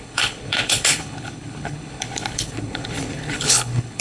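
Handling noise from a plastic-barrelled crystal pen: four sharp clicks and taps within about the first second, fainter ticks a second later, a soft rustle, then more clicks near the end.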